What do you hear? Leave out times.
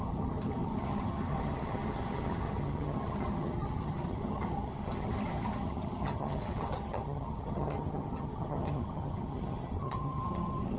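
Komatsu PC160 hydraulic excavator's diesel engine running steadily, heard from inside the cab as the bucket works, with scattered knocks and clanks.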